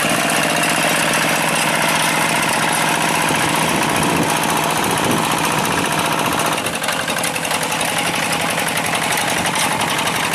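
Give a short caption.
A two-wheel hand tractor's single-cylinder diesel engine running steadily under load as it pulls its tilling wheels through paddy mud.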